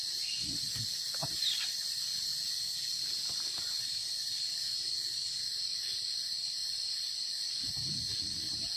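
Steady high-pitched drone of a forest insect chorus, held at two pitches throughout, with a few faint low rustles of hands working close by.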